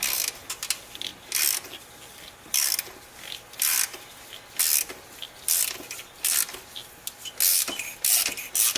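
Ratchet clicking in short runs, about one run a second, as it works an oil filter cap wrench to unscrew the oil filter housing cap on a Toyota 3.5-litre V6.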